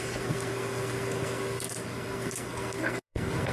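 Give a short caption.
Irregular small clicks, cracks and snaps of 3D-printed plastic parts as they are flexed off a flexible print sheet and their support material is broken and picked away.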